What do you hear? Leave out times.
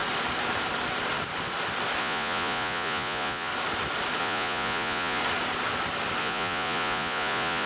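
A 2006 Chevrolet Malibu's engine idling, heard from beneath the car beside the exhaust pipe: a steady, even running noise with a faint steady hum.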